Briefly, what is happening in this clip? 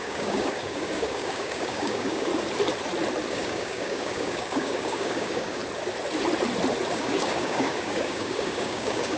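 Fast-flowing water of a small irrigation ditch rushing and babbling steadily.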